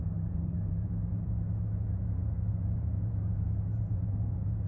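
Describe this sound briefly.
Steady low drone of a car in motion heard from inside the cabin: engine and road noise holding an even pitch.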